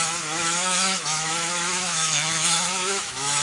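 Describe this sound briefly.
30cc two-stroke engine of a 1/5-scale HPI Maverick Blackout MT gas RC truck, breathing through a DDM Racing expansion pipe, revved up and down over and over. Its pitch rises and falls with the throttle, with brief dips in between.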